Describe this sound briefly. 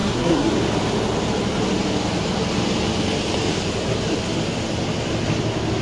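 A boat engine running steadily and loudly.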